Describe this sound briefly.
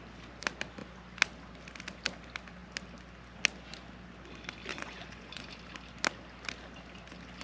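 Wood campfire crackling.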